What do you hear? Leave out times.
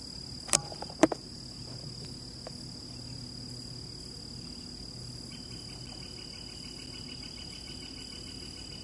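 Insects droning steadily at one high pitch.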